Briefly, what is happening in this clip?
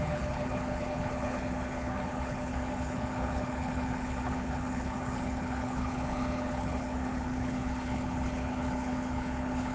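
Sumitomo asphalt paver running at work, its engine giving a steady hum that holds one pitch without revving.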